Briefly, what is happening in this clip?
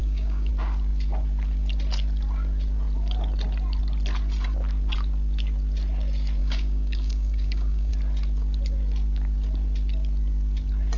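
Eating by hand.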